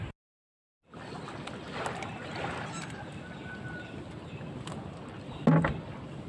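Steady wind and water noise, cutting out completely for under a second near the start. One sharp knock stands out about five and a half seconds in.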